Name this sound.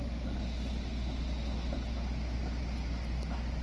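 tram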